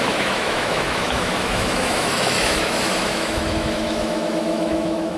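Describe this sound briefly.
A rushing noise like wind or surf, slowly fading.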